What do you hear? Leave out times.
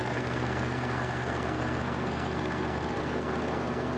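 Airboat engine and propeller running loudly at a steady cruising speed.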